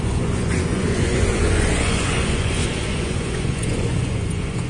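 Road traffic with a low engine rumble throughout, swelling as a vehicle passes about two seconds in.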